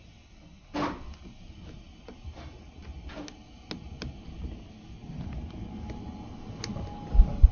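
Small metallic clicks and scrapes of a wire and clip being handled at a car battery terminal, with a louder scrape about a second in. Low rumbling thumps come in near the end.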